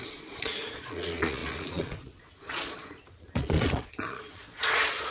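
Irregular rustling and handling noise with a sharp knock a little before three and a half seconds in.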